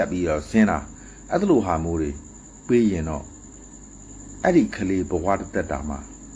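A cricket trilling steadily and high-pitched in the background, under a man talking in phrases with short pauses.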